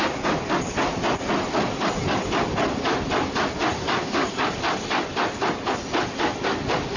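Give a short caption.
Steam locomotive working hard, heard from the carriages behind: a rapid, even chuffing of exhaust beats with a steady hiss of steam.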